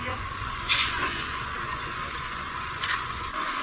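Hissy outdoor ambience with a low rumble that drops away about three and a half seconds in, and two sharp clicks, the louder about a second in and another about three seconds in.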